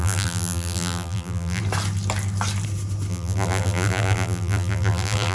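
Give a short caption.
Wire whisk stirring and scraping a thick, crumbly tofu-and-flour dough in a stainless steel bowl, an irregular run of crunching scrapes and clicks against the metal.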